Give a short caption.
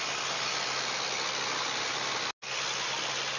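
An engine running steadily at an even speed, loud and unchanging.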